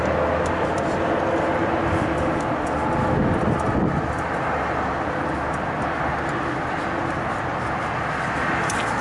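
Steady outdoor background noise, a mix of wind and distant machinery or traffic hum, with scattered small clicks from hands working on wiring at the condenser fan motor.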